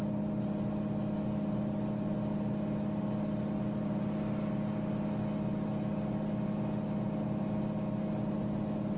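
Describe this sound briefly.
Mercedes-Benz Citaro O530G articulated bus's diesel engine and Voith DIWA 3 automatic gearbox, heard on board while driving: a loud, steady drone.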